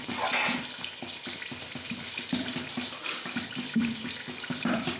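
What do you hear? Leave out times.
Hands working bolani dough on a floured wooden board: irregular pats, presses and scuffs with light knocks.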